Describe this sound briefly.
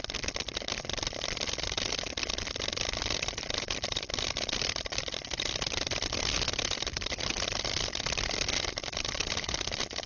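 Continuous loud rumble and rush of a bicycle coasting downhill on a rough gravel and dirt road, heard on the rider's action camera: tyre noise and frame rattle mixed with heavy wind buffeting on the microphone.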